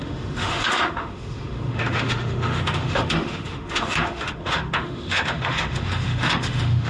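Small parts and hardware being handled and rummaged through: a string of light clicks, knocks and rubbing, with a brief scrape about half a second in, over a steady low hum.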